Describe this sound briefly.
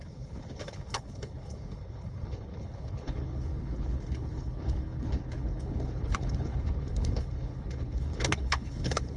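Jeep Wrangler TJ driving slowly over bumpy grass.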